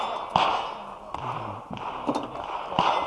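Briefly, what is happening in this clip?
A person's short, rushing breaths close to the microphone, with a few light clicks from handling a rifle.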